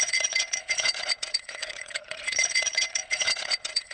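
Ice cubes clinking and rattling against a stainless steel bowl: a quick, dense run of clinks with a steady ringing tone under them, stopping abruptly near the end.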